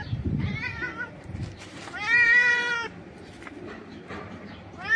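Hungry stray domestic cat meowing loudly at the person who feeds it. A short meow comes about half a second in, a long loud one around two seconds in, and another starts near the end.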